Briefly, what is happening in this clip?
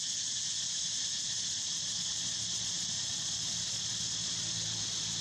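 Loud, steady, high-pitched insect chorus with a fast, even pulsing, going on without a break.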